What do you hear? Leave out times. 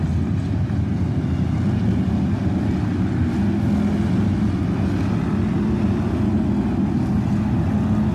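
A field of stock car engines running together as they lap the track, a loud, steady drone with no breaks.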